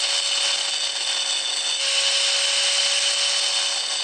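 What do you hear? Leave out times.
Angle grinder with a diamond-coated cutting disc running steadily, a whine over a rushing hiss, as it cuts shallow grooves into a tile.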